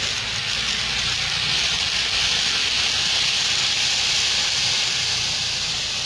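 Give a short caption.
Model trains running on an HO and N scale layout: a steady rolling hiss of wheels on the rails over a low motor hum.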